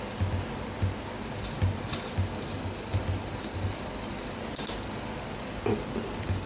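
Light scraping and ticking of a small hand tool worked into a model trestle bridge, in short scattered strokes with soft handling knocks, and one sharp click about four and a half seconds in.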